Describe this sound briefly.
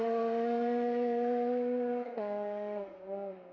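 Honda Civic rally car's engine at high revs on a gravel stage, its pitch climbing and dropping again and again with gear changes and lifts off the throttle.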